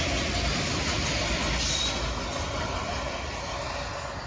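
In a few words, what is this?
freight train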